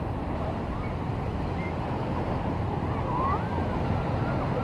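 Small waves washing onto a shallow sandy beach, a steady rush of surf, with faint distant voices of people in the water; one voice rises briefly about three and a half seconds in.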